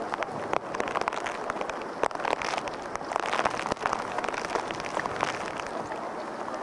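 Rain falling, an even hiss with many scattered drips and taps.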